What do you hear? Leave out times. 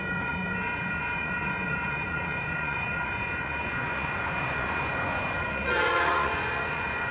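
Amtrak train leaving with its horn sounding over a steady rumble and several held tones.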